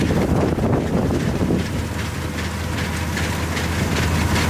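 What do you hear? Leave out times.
1983 New Holland combine harvester with a Fiat diesel engine running while harvesting wheat.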